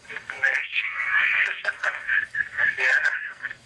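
Voicemail playing over an Android phone's loudspeaker: thin, telephone-quality voices, too jumbled to make out.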